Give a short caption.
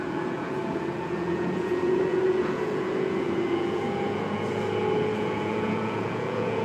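Electric commuter train running, heard from inside the car: a steady rumble and hiss with a whine that climbs slowly in pitch, as the traction motors gather speed.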